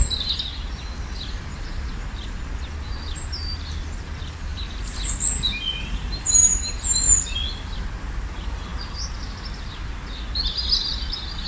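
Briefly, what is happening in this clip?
Songbirds singing: scattered high chirps and several rapid, evenly pulsed trills, over a steady low rumble.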